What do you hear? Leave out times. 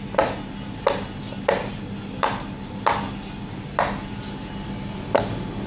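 Silicone pop-it fidget toy bubbles pressed in one by one with a finger, each giving a sharp pop.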